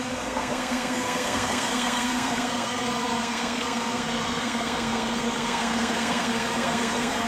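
London Midland Class 350 Desiro electric multiple unit passing at speed: a steady rush of wheels on rails with a steady whine from its traction equipment, swelling as the train arrives.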